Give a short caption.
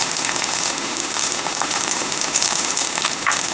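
Tempura-battered green shiso leaf deep-frying in vegetable oil.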